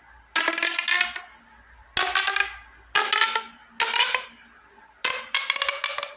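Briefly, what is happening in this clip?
Pink plastic straw pop tube fidget toy being stretched and squashed by hand.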